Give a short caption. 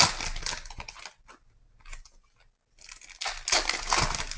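Foil Donruss Optic trading-card packs being torn open one after another.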